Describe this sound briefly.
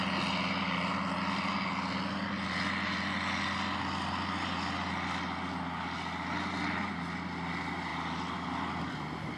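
AGCO White 6175 Workhorse tractor's diesel engine running steadily while pulling a grain cart, with a steady high whine over the engine.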